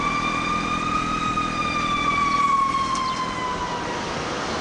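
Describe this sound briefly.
An emergency vehicle's siren wailing through two slow cycles over city traffic noise. Each cycle climbs in pitch.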